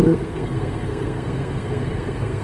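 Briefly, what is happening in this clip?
Tescom TIH303 induction hob's control panel beeping as its heat-level buttons are pressed.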